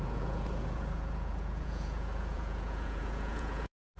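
Tractor's diesel engine running steadily while towing a loaded log trailer, heard close up from the trailer's drawbar platform. The sound cuts out abruptly for a moment near the end, then the engine is heard again.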